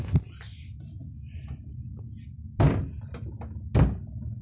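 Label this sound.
door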